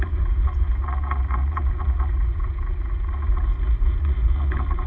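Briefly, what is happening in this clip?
Steady noise of a sportfishing boat at sea: motor drone and water washing along the hull, with heavy low wind rumble on the microphone. The noise swells and eases several times.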